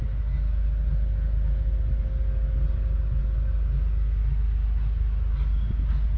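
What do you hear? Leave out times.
Nuffield 4/60's 3.8-litre four-cylinder diesel engine idling with a steady low rumble.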